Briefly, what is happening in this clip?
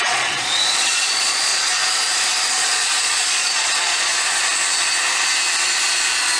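Corded circular saw cutting across a pressure-treated 4x4 post, making kerf cuts for a half-depth notch.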